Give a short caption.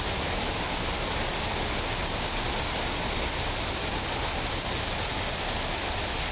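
Steady rush of fountain water splashing into stone pools.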